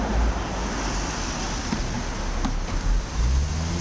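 Slow street traffic: cars driving past at low speed, with a car engine note rising near the end as one pulls up toward the speed bump.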